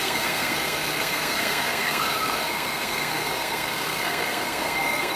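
R188 subway train standing at the platform with its doors open: a steady rushing hum from its ventilation and electrical equipment, with a thin high whine over it.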